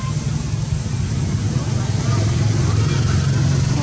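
A steady low motor-like rumble, growing a little louder in the second half.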